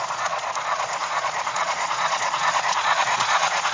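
HO-scale model steam locomotive and coal hopper cars running along the track: a steady rolling rattle of small wheels on rail, with rapid fine clicking.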